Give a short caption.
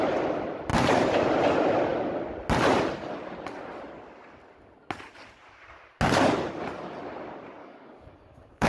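A string of about fifteen gunshots at irregular intervals, some in quick pairs, each with a long echoing tail.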